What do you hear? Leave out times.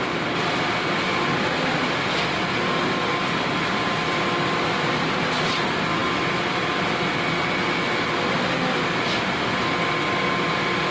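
A heavy engine running steadily on a construction site: a constant loud drone with a faint hum that comes and goes.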